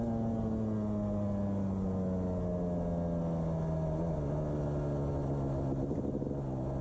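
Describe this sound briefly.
1999 Honda CR250R two-stroke single-cylinder dirt bike being ridden.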